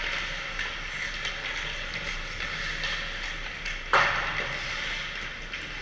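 Hockey skate blades scraping the ice and sticks clacking on pucks, with one loud sharp crack about four seconds in.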